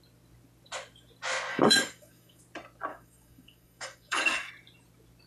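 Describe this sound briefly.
Ceramic dishes and cutlery clinking and knocking against each other and the table in a string of separate clinks and short scrapes.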